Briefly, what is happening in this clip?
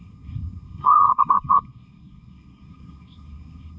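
Zebra dove (perkutut) cooing as a lure call.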